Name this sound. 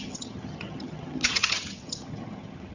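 coin acceptor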